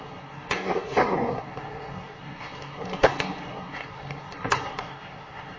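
Metal kitchenware clinking and clattering as boiled chickpeas are taken out of their cooking water: a short clatter about half a second in, then two sharp clinks about a second and a half apart, over a steady low hum.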